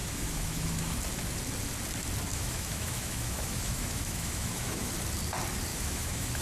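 Steady rain, an even hiss with a low rumble beneath and scattered faint ticks. A single short knock comes near the end.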